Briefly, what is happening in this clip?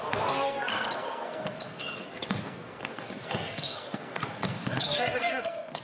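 Basketball being dribbled on a hardwood gym floor, with indistinct voices of players and spectators calling out across the gym.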